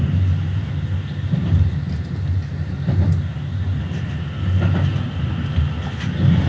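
Keikyu 1000 series electric train running along the line, heard from just behind the driver's cab: a steady low rumble of wheels on rails, with a few short knocks.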